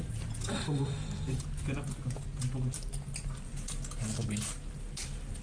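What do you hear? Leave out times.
Scattered clinks, taps and scrapes of plates, bowls and glasses as a meal is eaten by hand, with a few brief low voices.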